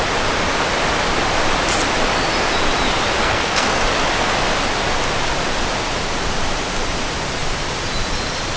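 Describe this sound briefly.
Steady rush of flowing water, even and unbroken, with a few faint, short high chirps over it.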